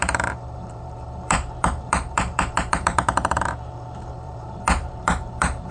Sound effects > Objects / House appliances
SPRTIndor-Blue Snowball Microphone, CU Ping Pong, Ball, Drops Nicholas Judy TDC
Ping pong ball drops.
drop, foley, ball, Blue-brand, Blue-Snowball, ping-pong